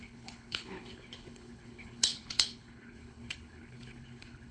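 Sharp plastic clicks of a Beyblade spinning top and its launcher being handled and snapped together by hand. There are about half a dozen scattered clicks, the loudest two close together a little over two seconds in.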